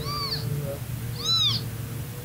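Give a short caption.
Newborn kittens mewing.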